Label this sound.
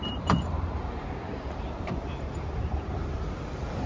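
car door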